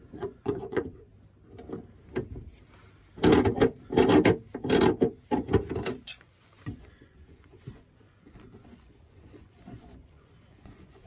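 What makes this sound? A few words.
wrench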